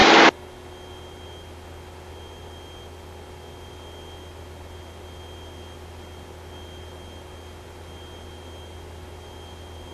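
Headset intercom audio: a loud even hiss of cabin noise cuts off abruptly less than half a second in, then near silence with only a faint steady hum.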